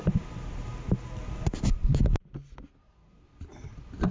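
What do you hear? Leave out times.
Scattered knocks and clicks of walking and handling.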